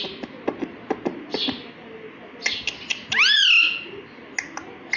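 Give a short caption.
Rose-ringed parakeet making a run of sharp clicks and short chirps.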